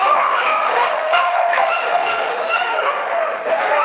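Several shelter dogs barking and yelping at once, their calls overlapping into a continuous din without a break.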